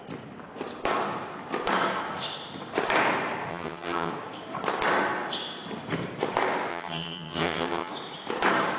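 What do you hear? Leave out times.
A squash rally.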